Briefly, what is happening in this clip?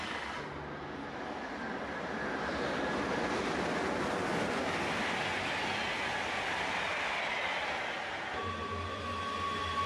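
Passenger trains rolling through a station one after another, with wheel-on-rail rumble and clatter; the sound changes abruptly at each cut between trains. The first is a locomotive-hauled rake of coaches.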